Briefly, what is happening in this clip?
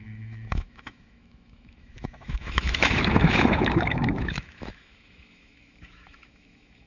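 A diver plunging into the sea off a dive boat.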